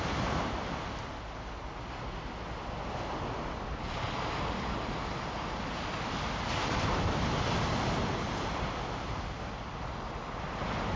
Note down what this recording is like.
Sound of the waves, Late night at the seaside, Zoom H2n MS+XY